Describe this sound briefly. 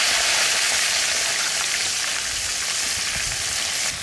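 Flour-coated red fish deep-frying in hot oil in a wok, an even crackling sizzle.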